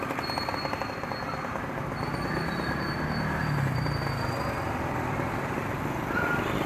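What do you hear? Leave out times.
Street ambience of passing motorbikes and general traffic.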